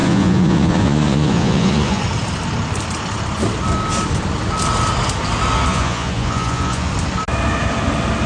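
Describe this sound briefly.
Flatbed tow truck at work.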